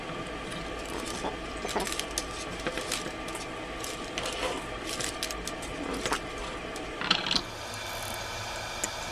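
Clicks, taps and rustles of a plastic-coated EL wire and a wooden cutout being handled on a tabletop, over a steady hum. The handling stops abruptly near the end, leaving the hum and a few faint ticks.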